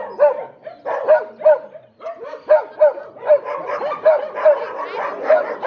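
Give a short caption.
Several dogs barking over one another, a constant run of short barks with no let-up.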